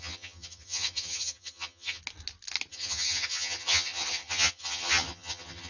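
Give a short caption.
Foil wrapper of a 1994 Topps Series 2 baseball card pack crinkling and tearing as it is ripped open by hand, a dense run of crackles.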